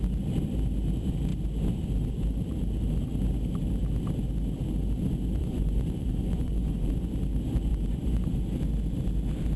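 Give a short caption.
Steady in-flight cabin noise of a Boeing 737-200 Advanced: its Pratt & Whitney JT8D turbofans and the airflow past the fuselage, heavy in the low end.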